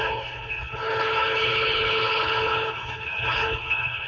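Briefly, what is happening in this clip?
Multi-chime diesel air horn from the sound decoder of an HO scale EMD SDP35 model locomotive, blown in the grade-crossing pattern: long, long, short, long. A steady low hum runs underneath.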